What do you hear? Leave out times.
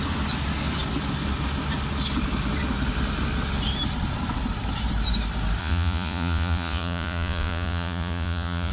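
Diesel engines of heavy earthmoving equipment running: a CAT D6R bulldozer working the dirt track.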